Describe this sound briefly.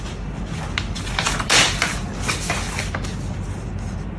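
Paper catalog pages rustling and crinkling as they are handled and turned, in scattered short bursts.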